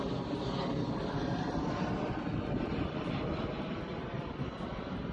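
Airplane flying low overhead: a loud, steady engine rumble and rush that eases slightly near the end.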